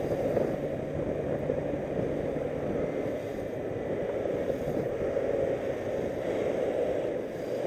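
Motorcycle riding through slow traffic: steady wind rush on the microphone with the bike's engine running underneath, its low drone fading about two and a half seconds in and coming back near the end.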